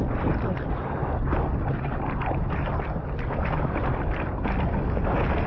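A surfer paddling on a surfboard: arms splashing through the water in repeated strokes, with water rushing past and wind on the microphone.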